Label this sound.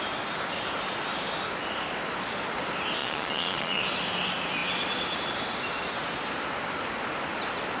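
songbirds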